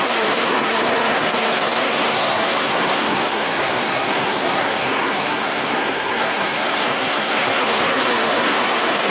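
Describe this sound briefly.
Atlantic surf churning and washing over shoreline rocks, a steady rush of water that swells and eases a little.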